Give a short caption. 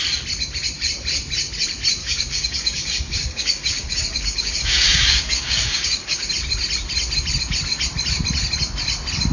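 Garden birds singing and chirping together: a dense chorus of rapid high notes.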